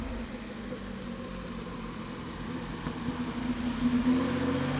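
Mercedes-Benz Unimog's engine running as the truck drives slowly along, a steady hum that gets a little louder about four seconds in.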